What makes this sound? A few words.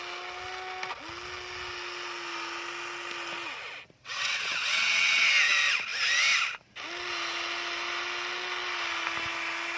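RC excavator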